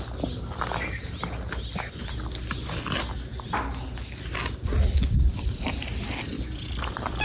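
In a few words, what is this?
bird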